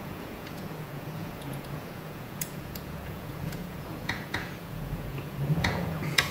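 About half a dozen faint, sharp clicks and light taps from a circuit board and capacitor being handled as the capacitor's leads are fitted into the board, the loudest near the end, over a faint low hum.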